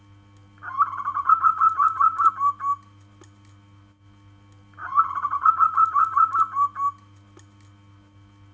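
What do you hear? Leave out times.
Zebra dove (perkutut) cooing its rolling call.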